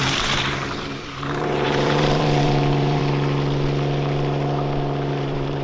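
Vehicle engine running at a steady speed, a constant droning hum that dips briefly about a second in, with tyre and wind noise in the background.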